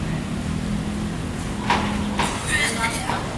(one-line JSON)
{"title": "Ln., Guangfu S. Rd., Da’an Dist. - Construction Sound", "date": "2011-06-16 15:49:00", "description": "Construction Sound, traffic sound\nZoom H4n + Rode NT4", "latitude": "25.04", "longitude": "121.56", "altitude": "14", "timezone": "Asia/Taipei"}